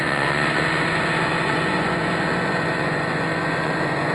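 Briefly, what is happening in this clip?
Radio-controlled model helicopter in flight: a steady hum from its motor and spinning rotor, holding an even pitch throughout.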